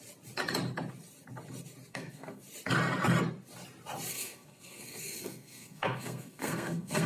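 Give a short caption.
Plywood star knobs being handled and spun by hand on their threaded bolts: irregular bursts of wood rubbing and scraping, with light knocks and clicks.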